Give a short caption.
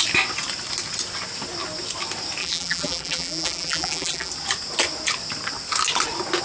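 Several people eating with their hands: wet chewing, lip smacking and sucking at fried chicken pieces, heard as many short, irregular clicks and smacks. Crickets shrill steadily underneath.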